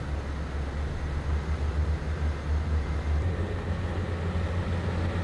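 Motorboat engine running underway with a steady low drone that shifts slightly about halfway through, under a rushing hiss of wind and water.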